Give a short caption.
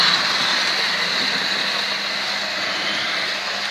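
Hornby OO gauge model locomotive (Henry) running along model railway track pulling coaches, its motor and wheels making a steady mechanical running sound.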